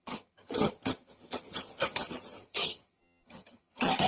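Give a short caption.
Utility knife slitting packing tape on a corrugated cardboard box.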